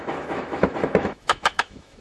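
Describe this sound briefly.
Sharp knocks and taps on stone cladding tiles as they are set into mortar.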